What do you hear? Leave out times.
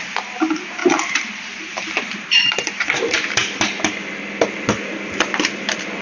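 Plastic food bag crinkling and crackling as it is handled at a vacuum packing machine's chamber, a quick irregular series of sharp crackles and taps, over a low steady hum.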